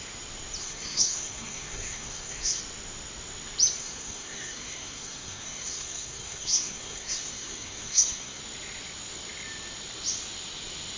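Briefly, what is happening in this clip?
A steady high-pitched insect drone, with short, high bird chirps scattered through it at irregular intervals, each sliding down in pitch.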